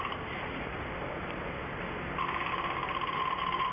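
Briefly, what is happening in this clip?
Recording of a man snoring, played back through a small portable stereo speaker.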